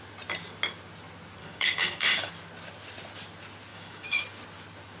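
A spoon and bowls knocking and clinking on a kitchen counter as breadcrumbs are tipped into a glass bowl: a few sharp knocks, a loud cluster about two seconds in, and one ringing clink a little after four seconds.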